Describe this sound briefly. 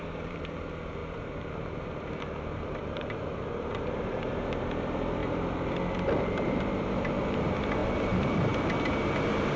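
Bajaj Pulsar NS200 single-cylinder engine pulling away hard through the gears.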